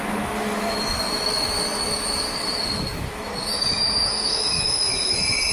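YHT high-speed train moving through the station with a steady low rumble. About a second in, high-pitched steel wheel squeal sets in, several shrill tones at once, and the squeal grows fuller from about three and a half seconds in.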